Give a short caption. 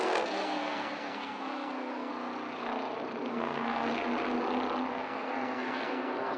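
Stock car engine running hard as the car laps the oval, its pitch rising and falling over and over as it revs and lifts.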